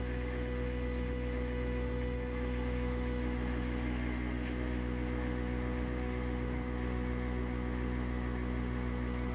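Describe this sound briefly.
Compact tractor engine running steadily while driving the hydraulics of a tractor-mounted tree spade.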